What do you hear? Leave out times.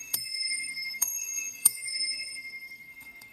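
Warmink Dutch mantel clock striking on its two bells.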